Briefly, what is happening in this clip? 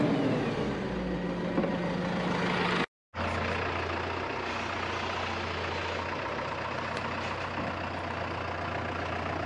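Farm tractor diesel engine running at a steady low speed.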